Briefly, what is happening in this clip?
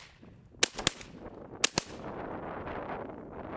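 Shotguns firing at flying ducks.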